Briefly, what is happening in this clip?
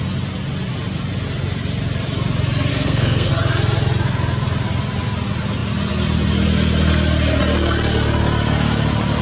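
A motor vehicle's engine running.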